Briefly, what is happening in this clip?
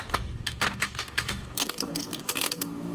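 Plastic toy police jeep cracking and snapping under a car tyre as it is crushed flat, a quick irregular run of sharp clicks and cracks.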